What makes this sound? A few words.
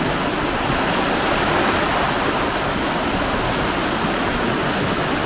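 stream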